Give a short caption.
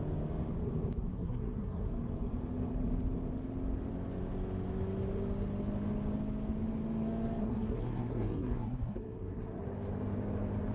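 Stock Toyota GT86's FA20 flat-four engine, heard from inside the cabin, accelerating with its pitch climbing steadily.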